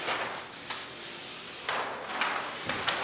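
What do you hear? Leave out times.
Crinkling and rustling of a large sheet of clear plastic paint protection film being handled.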